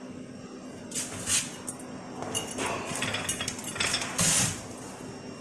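Glazed ceramic wall tiles clinking and scraping against one another as one is taken from a loose stack, in a scatter of short clicks with the loudest clink near the end.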